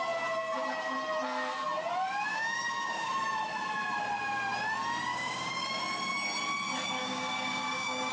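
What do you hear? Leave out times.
Sirens of a responding fire engine, heard from inside its cab: one tone slowly rising and falling in pitch, over a faster siren cycle repeating evenly.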